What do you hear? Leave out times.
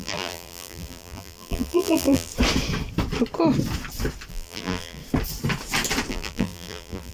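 Fox cubs giving short, pitched calls: a brief one early.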